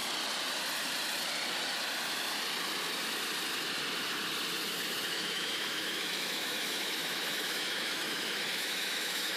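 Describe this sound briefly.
NLB Spin Jet 40,000 psi rotary water-jet surface cleaner running with a loud, steady hiss as its spinning ultra-high-pressure jets strip the floor surface.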